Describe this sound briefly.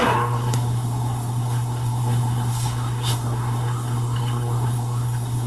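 Steady low hum of a motorized display turntable slowly rotating a model car.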